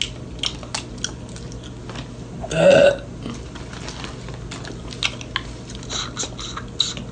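A single loud burp about two and a half seconds in, among small clicks and crackles of shrimp shells being peeled by hand and chewing sounds.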